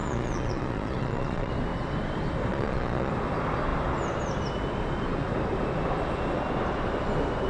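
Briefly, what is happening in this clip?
Railway station ambience with a train moving away in the distance.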